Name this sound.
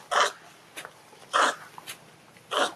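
hoe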